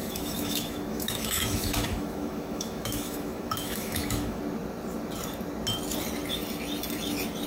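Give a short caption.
Metal spoon stirring an oily marinade in a bowl: soft scraping with scattered light clinks against the bowl, over a faint steady hum.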